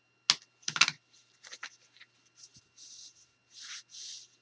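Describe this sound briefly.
Thick cardstock and a plastic scraper being handled on a desk.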